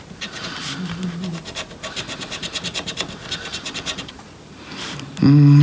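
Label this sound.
scratch card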